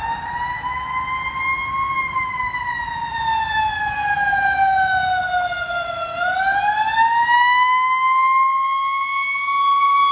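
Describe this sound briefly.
Fire truck's mechanical Q-siren wailing.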